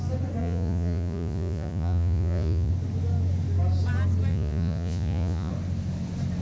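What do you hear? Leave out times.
Boat engine running at cruising speed, a steady low drone throughout, with voices talking indistinctly over it.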